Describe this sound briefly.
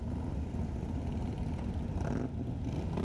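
Motorcycle engines and exhausts of a group of bikes riding on the road, a steady low engine noise with voices over it.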